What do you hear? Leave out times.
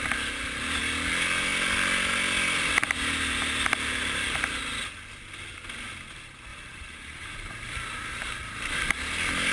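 ATV engine running under throttle.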